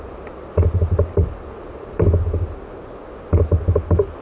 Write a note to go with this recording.
she trees rub at each other they always produce these strange, and every time different sounds